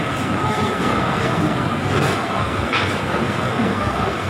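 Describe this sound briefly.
Steady background din of a busy hawker centre: indistinct voices and a continuous hum.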